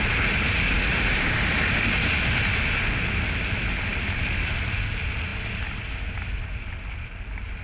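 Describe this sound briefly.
Electric motor and propeller of a Super Sky Surfer RC plane winding down as the throttle is cut.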